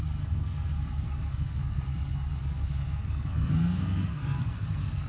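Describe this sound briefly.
Lifted Ford F-450 pickup's engine running as the truck crawls slowly over a rocky trail.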